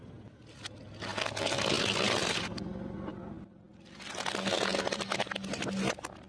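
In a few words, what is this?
objects crushed by car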